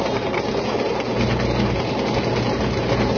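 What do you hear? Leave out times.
Scrambler carnival ride running empty as it starts up and spins faster, a steady mechanical running noise that grows gradually louder as it gains speed.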